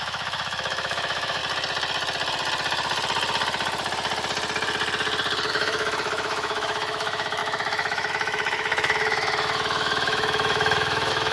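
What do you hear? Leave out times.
Small power tiller's engine running steadily under load as its rotary tines churn through soil, with a rhythmic mechanical clatter.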